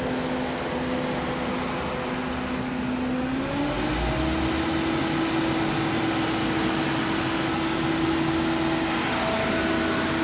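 Diesel multiple-unit train standing at the platform, its engine running with a steady hum that glides up in pitch about three and a half seconds in and holds at the higher note, as the engine is throttled up.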